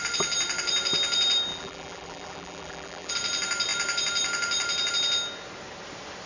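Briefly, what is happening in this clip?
Phone ringing with a trilling bell-style ringtone.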